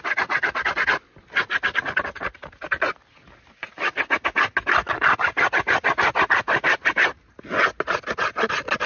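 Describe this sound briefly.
Scraping the inside of a halved calabash gourd shell, cleaning the last pulp off the wall to make a bowl.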